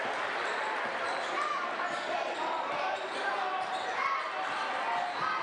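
A basketball dribbling on a hardwood gym floor during play, over the steady chatter of players and spectators in the gym.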